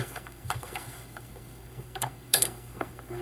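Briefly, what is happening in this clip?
A few scattered clicks and knocks while the stitch setting is changed.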